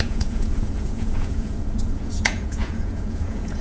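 Glass foundation bottle shaken by hand: quick clicking rattles that stop just after the start. A few sharp clicks follow about two to two and a half seconds in.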